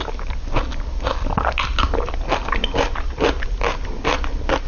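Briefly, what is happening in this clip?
Close-up wet chewing and mouth sounds of a person eating a spoonful of Vietnamese sour soup (canh chua) with tomato and bean sprouts, full of short sharp clicks.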